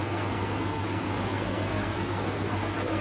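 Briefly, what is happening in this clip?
Steady low electrical hum and fan noise from shop machinery.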